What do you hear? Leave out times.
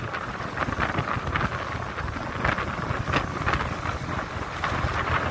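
Steady wind rush and buffeting on the microphone of a moving motorcycle, with road noise underneath.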